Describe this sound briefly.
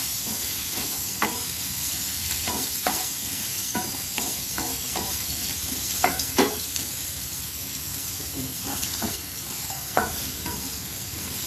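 Small onions and whole spices sizzling in oil in a kadai, stirred with a wooden spatula, with irregular scrapes and taps of the spatula against the pan over a steady frying hiss.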